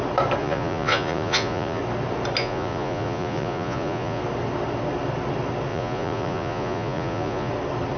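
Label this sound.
pen press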